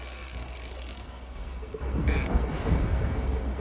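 Wind buffeting the microphone aboard a boat on choppy open water, with a low rumble that grows louder about halfway through. A single sharp click comes just before the end.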